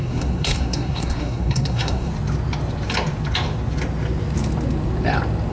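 Scattered light metallic clicks from a socket ratchet on extensions as a loosened spark plug is turned out of the cylinder head, over a steady low hum.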